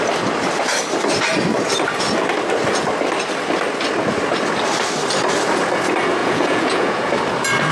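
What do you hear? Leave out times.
Wooden passenger coaches rolling past close by, their wheels clicking and clattering over the rail joints in an irregular clickety-clack over a steady rumble.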